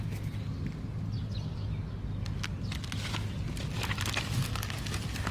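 White zebu cow moving and grazing through dry grass: scattered crisp rustles, snaps and tearing sounds, busiest about three and a half seconds in, over a low steady hum.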